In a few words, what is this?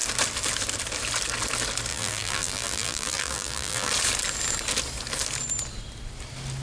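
plastic bag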